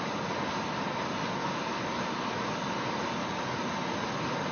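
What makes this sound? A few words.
blow torch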